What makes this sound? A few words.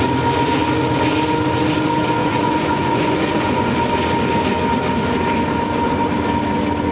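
freight train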